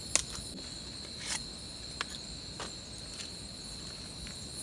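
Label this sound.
insects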